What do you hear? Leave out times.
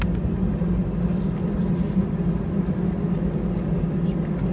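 Airbus A320 cabin noise while taxiing: a steady low rumble from the engines at taxi power.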